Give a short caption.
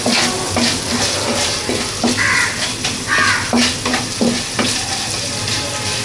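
Onions, garlic and dried red chillies sizzling in hot oil, stirred and scraped around the pan with a wooden spatula, with frequent sharp clicks of the spatula against the pan.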